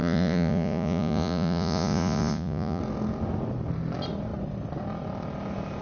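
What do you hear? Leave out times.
Motorcycle engine running while riding along a road, with steady road noise.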